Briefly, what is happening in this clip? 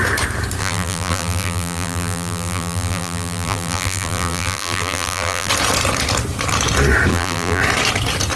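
Thin clear plastic packaging being crinkled and handled, a run of small crackles.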